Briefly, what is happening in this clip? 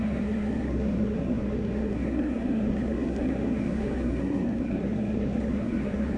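Can-Am Outlander ATV engine running at a steady low trail speed.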